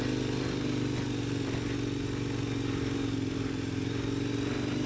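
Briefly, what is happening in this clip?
KTM motorcycle engine running at a steady, moderate throttle.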